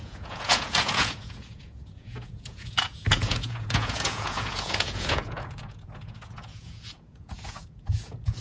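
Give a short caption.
A hand rubbing rice paper down onto a painted gel printing plate, a dry papery rustle in irregular strokes that transfers the paint to the paper.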